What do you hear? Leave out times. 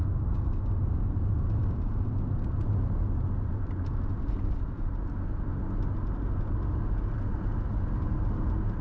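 A car driving along a rough dirt road, heard from inside the cabin: a steady low rumble of the engine and tyres, with faint scattered ticks.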